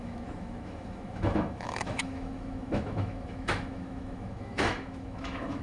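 Kittens at play: a string of soft knocks and scuffling thumps, the loudest about five seconds in, over a steady low hum.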